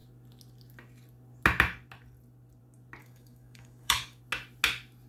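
Wooden spoon knocking against a ceramic baking dish while spreading macaroni and cheese: two sharp knocks about two seconds in, then three more a couple of seconds later.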